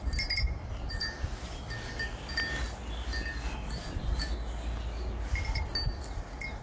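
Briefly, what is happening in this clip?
Small metal chimes tinkling irregularly, many short high ringing notes, over a steady low rumble.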